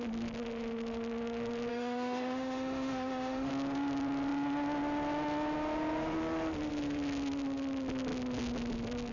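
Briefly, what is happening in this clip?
In-car sound of a Legends race car's Yamaha four-cylinder motorcycle engine at racing speed.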